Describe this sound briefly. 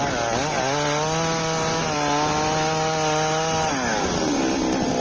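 Large two-stroke chainsaw running under load, ripping a big log lengthwise.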